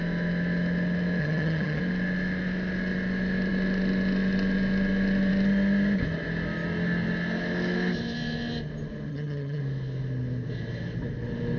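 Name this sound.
race car engine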